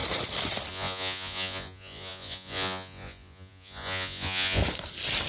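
Dry leaf litter rustling and sandy soil scraping as a gloved hand digs with a knife blade, in irregular scrapes, with a quieter spell of about a second in the middle.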